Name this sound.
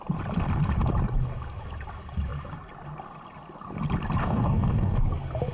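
underwater noise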